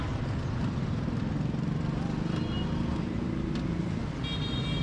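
Roadside traffic noise: a steady low rumble of vehicle engines. It has a few sharp clicks in it and a brief high-pitched tone near the end.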